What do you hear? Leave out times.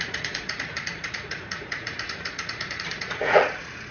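Battery-powered Trackmaster toy train running.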